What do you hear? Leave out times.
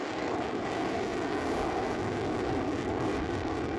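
Lockheed Martin F-35 Lightning II's single Pratt & Whitney F135 jet engine as the fighter manoeuvres overhead: loud, continuous jet noise whose tone sweeps up and down as it passes.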